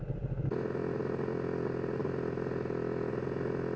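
Ducati 1299 Panigale's L-twin idling at a standstill, a steady low rumble. About a second in, a steady hiss with a constant whir joins it and holds.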